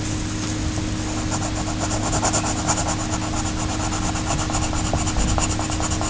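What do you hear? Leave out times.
Pencil scratching on paper in short shading strokes, on and off.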